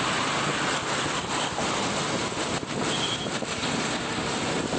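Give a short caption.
Steady rush of wind on the microphone mixed with road noise from a motorcycle riding at speed along an open highway.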